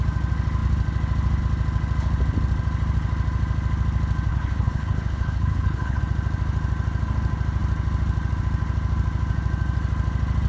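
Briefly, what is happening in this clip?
Kawasaki Vulcan 900's V-twin engine idling steadily, with small birds chirping in short bursts over the first part.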